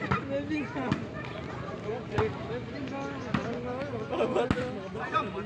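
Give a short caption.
A volleyball being struck back and forth in a rally.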